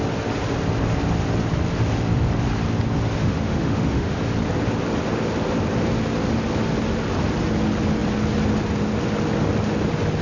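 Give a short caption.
Small boat's outboard motor running steadily at low speed, with wind on the microphone and water noise.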